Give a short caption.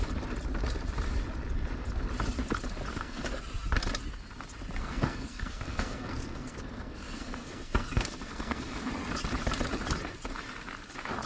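Mountain bike descending a dirt and rock trail: tyres rolling over the ground with frequent knocks and rattles from bumps, and wind rumbling on the camera's microphone.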